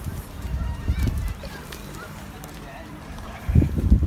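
Beni Guil sheep in a crowded pen, one giving a long low bleat about two seconds in, over the low thumps and shuffling of the flock. A loud voice cuts in near the end.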